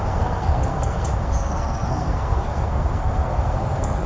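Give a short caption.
Footsteps of a hiker walking a woodland path, over a steady background hiss, with small birds calling in short high trills a few times.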